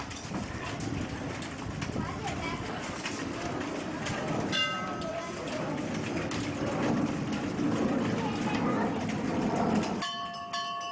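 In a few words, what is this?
ambience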